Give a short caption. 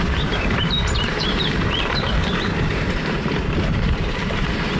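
Wind rumbling on the microphone while riding a bicycle along a gravel track.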